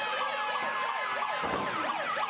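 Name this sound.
siren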